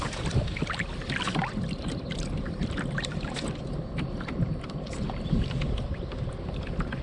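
Water lapping and slapping against a kayak hull in many small sharp ticks, over a steady low rumble of wind on the microphone.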